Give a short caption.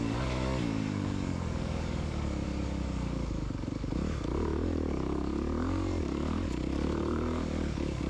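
Dirt bike engine running under hard throttle, its pitch rising and falling as it revs up and down.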